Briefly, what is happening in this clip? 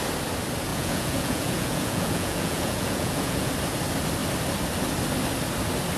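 Large mountain waterfall pouring over boulders: a steady, full rushing of falling water.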